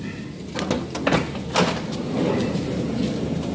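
Honda Freed's power sliding door opened from the key fob: a few sharp clicks and a clunk as the lock and latch release, then the door motor running steadily as the door slides open.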